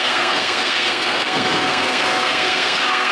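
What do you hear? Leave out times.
Cordless jigsaw cutting a sink opening through a wooden countertop, running steadily with shifts in pitch.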